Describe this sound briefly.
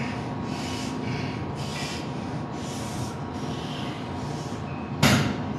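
A man's heavy breathing.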